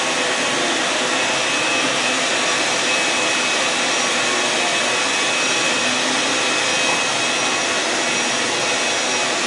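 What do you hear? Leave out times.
Handheld power polisher with a foam pad running steadily as it buffs car paintwork: a constant hiss with a faint whine.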